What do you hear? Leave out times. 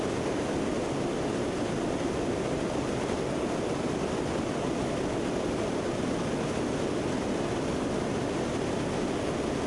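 Steady, unchanging drone of a Lockheed C-130 Hercules' four turboprop engines and propellers in cruise, heard from aboard the aircraft.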